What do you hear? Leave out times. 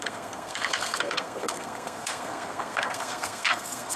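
Scattered, irregular light clicks and crackles of clear protective film being handled and pressed onto a plastic truck grille, over a faint steady hum.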